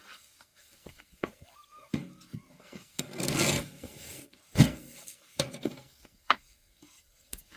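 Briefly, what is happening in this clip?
Long thin wooden rolling pins rolling out flatbread dough on round wooden boards: repeated rubbing of the pins over the dough, with light knocks and taps of wood on wood.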